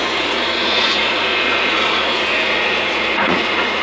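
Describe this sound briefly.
Old cast-iron thickness planer running steadily with a constant hum while wooden strips are fed through and planed. A few sharp knocks come through, about five in all.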